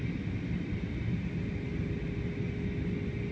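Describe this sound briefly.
Jet airliner cabin noise in flight: a steady low rumble of the engines and airflow, with a steady hum running through it.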